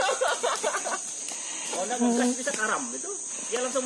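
Steady high-pitched drone of insects in the rainforest, running unbroken under men's voices talking at times.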